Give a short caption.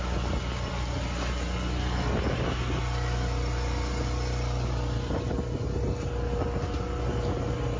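A boat's engine droning steadily under way, with the rush of waves and water along the hull; the drone shifts pitch a couple of times.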